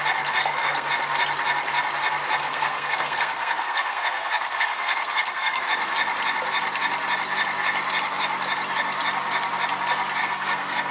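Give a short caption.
Garden-railway model train running along the track.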